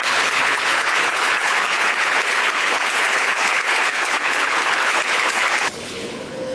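A crowd applauding: dense, steady clapping that cuts off abruptly about six seconds in.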